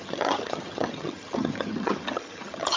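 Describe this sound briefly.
A person biting and chewing spicy chicken wings and leg pieces, pulling the meat off the bone by hand, with many short, irregular smacking clicks.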